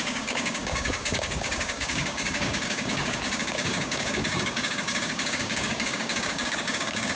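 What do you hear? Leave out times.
Riding right behind the miniature-railway steam locomotive Tazmin: a steady, fast knocking from the engine and the wheels running over the track, with a few louder clunks.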